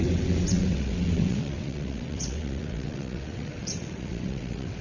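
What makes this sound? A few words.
bird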